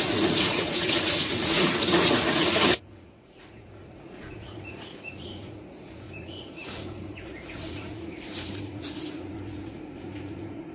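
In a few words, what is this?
water tap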